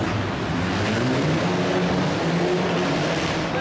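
Car engine running under throttle, its revs rising and falling as the car slides on the ice, over the steady noise of a large hall.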